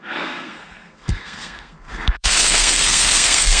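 Steady rush of a waterfall splashing onto rocks, starting abruptly a little past halfway. Before it there is only faint background noise with a couple of light knocks.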